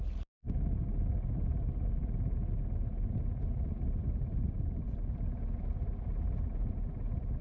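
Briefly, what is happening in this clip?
Small wooden fishing boat's engine running steadily with a low rumble, wind buffeting the microphone.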